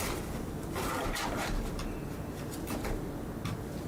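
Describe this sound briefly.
Scattered light clicks and rustles of trading cards and plastic card holders being handled on a table.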